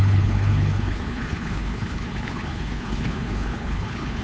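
Steady outdoor background noise at a fireworks viewing ground: an even low rumble and hiss, with a low hum from the public-address system dying away in the first second and a couple of faint distant ticks.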